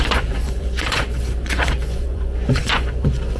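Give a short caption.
Handling sounds of a paperback book: pages rustling and leafing, with scattered clicks over a steady low room hum.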